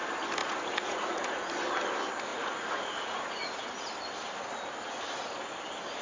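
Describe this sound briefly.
Open-field outdoor ambience.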